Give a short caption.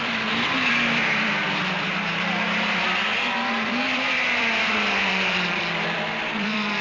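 Racing car engines running hard as several cars accelerate and pass, the pitch rising and falling over and over.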